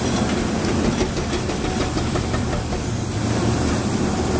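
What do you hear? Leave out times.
Liebherr demolition excavators' diesel engines and hydraulics running hard while their attachments break up concrete, with rubble crunching and falling.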